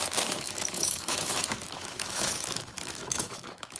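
A thin plastic LEGO parts bag being opened and crinkled, with small plastic LEGO pieces clicking against each other as they are tipped out.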